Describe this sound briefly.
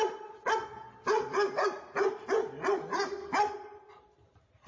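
Dog barking repeatedly in short, sharp barks.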